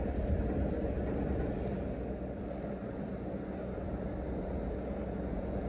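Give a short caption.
Handheld percussion massage gun running with a steady, rapid buzzing hum as its head is pressed into the hip and thigh through clothing.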